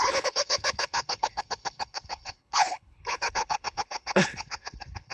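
A baby boy laughing at a dandelion clock blown at him. The laugh comes in a long run of quick, rhythmic bursts, then two shorter runs.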